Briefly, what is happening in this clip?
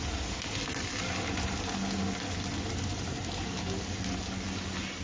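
Hot oil sizzling softly and steadily in a frying pan as aloo paneer tikkis (potato and paneer patties) shallow-fry.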